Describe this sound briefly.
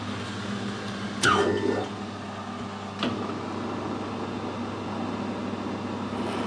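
Metal lathe screw-cutting a BSP thread in a brass fitting with a single-point tool: a steady motor hum.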